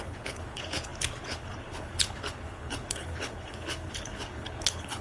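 Close-up mouth sounds of chewing a mouthful of lettuce and rice noodles: irregular wet clicks and smacks, the sharpest about two seconds in.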